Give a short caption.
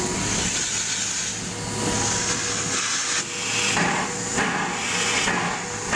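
Steam engines hissing.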